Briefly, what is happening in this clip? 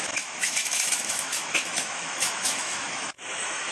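Wood and plant stems crackling and snapping: a steady run of irregular sharp cracks over a constant hiss.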